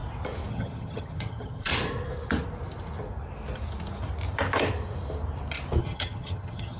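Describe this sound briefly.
Light metallic clicks and small rattles of hand tools and brake hardware being handled and tightened at a motorbike's brake caliper.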